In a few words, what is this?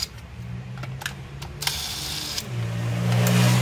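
electric screwdriver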